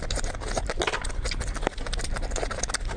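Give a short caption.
Close-miked eating: chewing and mouth sounds heard as many small irregular clicks, over a steady low hum.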